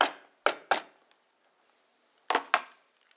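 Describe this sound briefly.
Light hammer strikes on a steel coil spring set on pliers' jaws, fitting the spring to the pliers.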